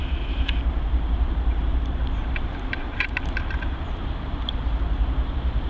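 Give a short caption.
Diesel freight locomotives idling with a steady low rumble.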